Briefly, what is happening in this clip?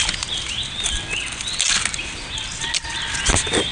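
Dry bamboo leaves rustling and a few crisp snaps as young bamboo shoots are broken off by hand, with faint bird chirps behind.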